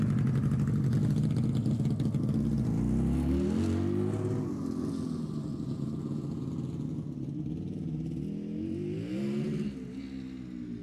At the village parking place nearby a meeting point for biker. A man walks to his machine, sits on it, starts the engine and drives away. The sound resonating in the silent valley.
Kautenbach, Motorrad
Beim Dorfparkplatz nahe einem Treffpunkt für Motorradfahrer. Ein Mann geht zu seiner Maschine, setzt sich darauf, startet den Motor und fährt fort. Das Geräusch klingt im stillen Tal nach.
Kautenbach, motocycles
Sur le grand parking dans le village, à proximité d’un point de rendez-vous pour les motards. Un homme marche vers sa moto, s’assoit dessus, démarre le moteur et part. Le son résonne dans la vallée silencieuse.
Project - Klangraum Our - topographic field recordings, sound objects and social ambiences
Luxembourg, 10 August 2011